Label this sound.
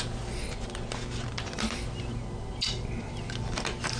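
clicks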